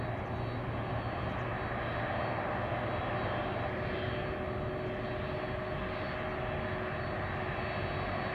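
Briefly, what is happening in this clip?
Jet engines of an ANA Boeing 767-300ER airliner running steadily with a whine.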